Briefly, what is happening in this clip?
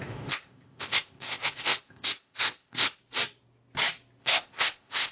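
Can of compressed air spraying.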